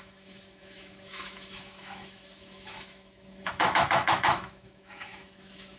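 A spatula knocking against a skillet on the stove: a quick run of about seven clacks in under a second, about four seconds in, over faint sizzling of butter frying a grilled cheese sandwich.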